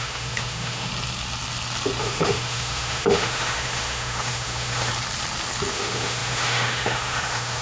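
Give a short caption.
Tomatoes and eggs frying with a faint sizzle in a nonstick frying pan while a spatula stirs and scrapes through them, with scattered light knocks of the spatula against the pan.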